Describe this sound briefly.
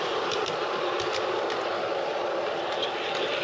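G scale model train running along the track, its drive whirring steadily, with scattered light clicks as the wheels pass over the rails.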